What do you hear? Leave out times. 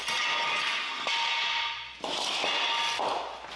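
A steel jack stand and wooden blocks being dragged and shifted on a concrete shop floor.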